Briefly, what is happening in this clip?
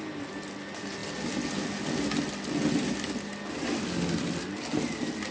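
Vacuum cleaner running on a rug.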